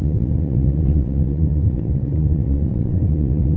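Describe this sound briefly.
Jet airliner engines and airflow heard from inside the cabin during the climb after takeoff, a steady low rumble.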